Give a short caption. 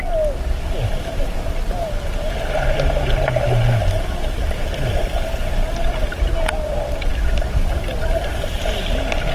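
Muffled water sloshing and gurgling, heard through a camera held just under the sea surface, over a steady low rumble.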